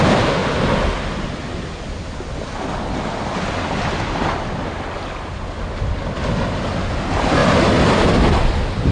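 Small waves breaking and washing up a sandy shore, with wind buffeting the microphone. The surf swells louder twice, near the start and about seven and a half seconds in.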